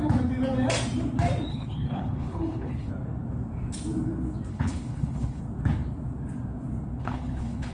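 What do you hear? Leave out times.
Men's voices chattering.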